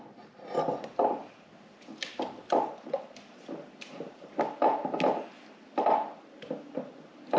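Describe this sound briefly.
A utensil knocking and scraping against a cooking pot as thickened coconut pudding is transferred into a glass baking dish: a string of short clatters.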